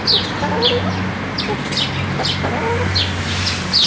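Ataks chickens feeding, with a few soft hen clucks and a steady run of short, high, falling peeps about twice a second.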